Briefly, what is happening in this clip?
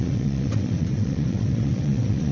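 Steady cabin noise of an Airbus A319-111 in flight: an even, loud low rumble of its CFM56 jet engines and the airflow over the fuselage, with a few faint ticks.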